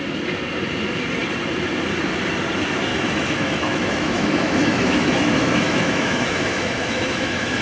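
Passenger train coaches rolling past on the rails: a steady noise of wheels on track that grows louder toward the middle and eases slightly after.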